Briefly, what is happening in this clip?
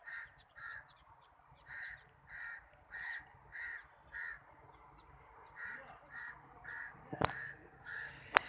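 Birds calling.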